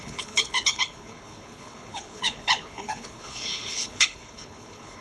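Ferrets playing in a laundry pile, giving short high chirping calls in two quick clusters, followed by a rustle of cloth and one sharp click.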